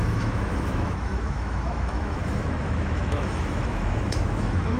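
Steady low rumble of road traffic, with one sharp click about four seconds in.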